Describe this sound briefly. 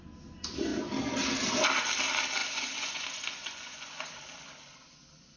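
Kohler Highcliff commercial toilet flushing.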